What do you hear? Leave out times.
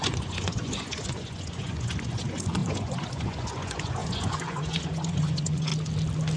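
Sea water splashing and trickling around a small wooden boat and off a longline being hauled in by hand, with many small clicks and knocks of line and hooks against the boat. A low steady hum comes and goes in the first two-thirds.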